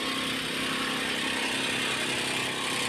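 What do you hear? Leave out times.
A motor vehicle's engine running steadily, with a low, even hum, amid road traffic.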